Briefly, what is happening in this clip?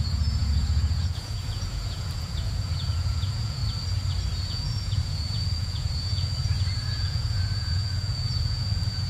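Insects singing in a steady, high-pitched drone over a low rumble of wind on the microphone.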